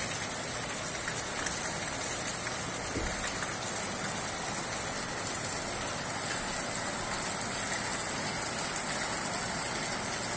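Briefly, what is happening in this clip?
Steady rain falling on the street and rooftops, a constant even hiss.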